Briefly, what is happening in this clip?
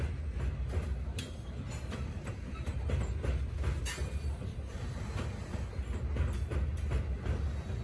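Covered hopper cars of a grain train rolling past close by across a steel truss bridge: a steady low rumble with irregular sharp clacks of wheels over rail joints.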